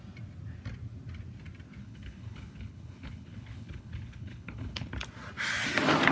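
Pencil ticking and scratching lightly as it traces lines on paper on a tabletop. About five and a half seconds in, a louder rustle as the sheet of paper is lifted and shifted.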